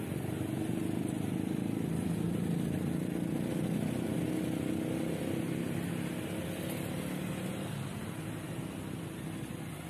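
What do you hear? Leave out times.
Road traffic passing close.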